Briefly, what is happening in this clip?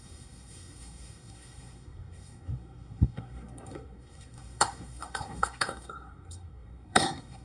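Scattered metallic clinks and knocks of hand work under a car.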